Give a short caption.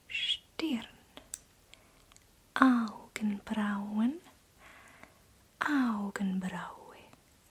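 A woman's soft-spoken voice close to the microphone, saying a few short single words with pauses between them.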